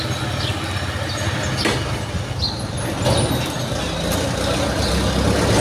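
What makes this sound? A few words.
vehicle engine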